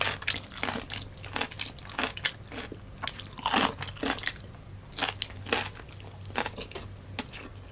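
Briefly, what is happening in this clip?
Close-miked eating: many short crunches and chewing of crispy fried tilapia eaten by hand.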